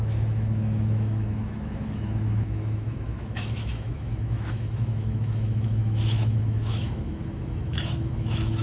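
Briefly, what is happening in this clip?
Crickets or other insects trilling steadily in a high, even drone, with a low hum underneath and scattered short knocks.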